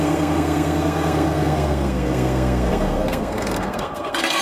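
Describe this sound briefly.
John Deere 1025R compact tractor's three-cylinder diesel engine running steadily under throttle.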